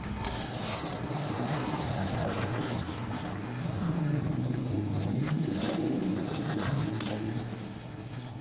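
Bath water sloshing and splashing in a plastic tub as a puppy is washed by hand, with scattered small splashes.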